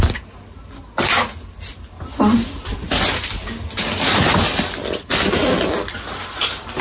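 Handling noises: a soft thump, a few sharp knocks and clicks, the loudest about a second in, and a short rustle in the middle, as kit items and the camera are moved about.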